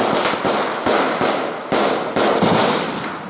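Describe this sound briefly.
Heavy gunfire in a firefight.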